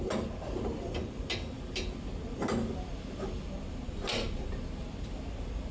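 Metal parts of a grinder-style juice mixer head clicking and clinking as the perforated cutting plate is fitted over the cross blade and turned to seat its notches in the housing. Scattered light clicks, with two louder knocks about two and a half and four seconds in.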